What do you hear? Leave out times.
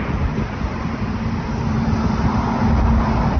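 Road traffic passing close by: car engines and tyre noise on the highway.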